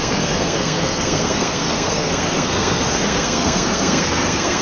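Mountain waterfall rushing: a loud, steady wash of falling water with no breaks.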